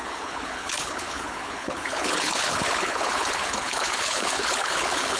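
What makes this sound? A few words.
wading water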